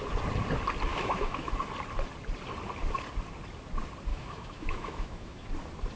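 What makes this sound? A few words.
waves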